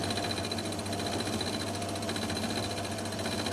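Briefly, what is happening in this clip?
Myford ML7 lathe running steadily, set up for milling, its motor and drive making a steady hum.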